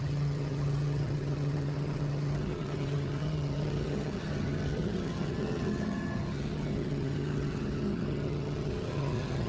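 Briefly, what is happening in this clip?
Polaris ATV engine running while riding, heard close up from the handlebars.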